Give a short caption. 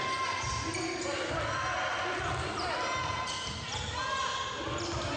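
Basketball game play on a gym floor: a ball bouncing, sneakers squeaking on the hardwood, and players' voices calling out.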